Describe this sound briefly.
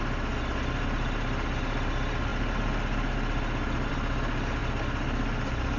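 Compact diesel tractor engine running steadily under front-loader work.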